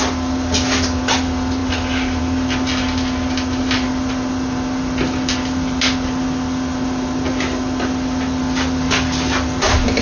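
Occasional light clicks and taps from hands handling the parts of an opened CD changer and tools on a workbench, over a steady low hum. The clicks come in a cluster at the start and again about nine and a half seconds in.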